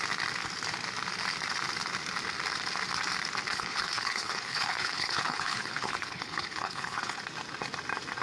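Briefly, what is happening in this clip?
Food sizzling in a metal pan over a wood campfire, a dense hiss full of fine crackles.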